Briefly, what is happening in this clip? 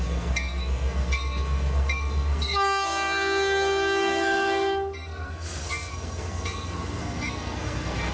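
Grade-crossing bells dinging steadily.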